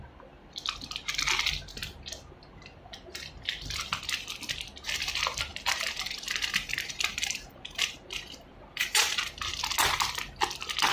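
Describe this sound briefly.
Clear plastic packaging film crinkling and crackling in the hands while a small plastic part is unwrapped.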